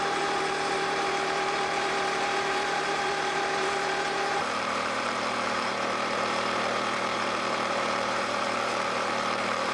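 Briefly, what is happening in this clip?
Wilesco D28 toy steam engine running steadily under steam, its flywheel belt-driving a small 9-volt generator: a continuous mechanical running sound with several steady whining tones.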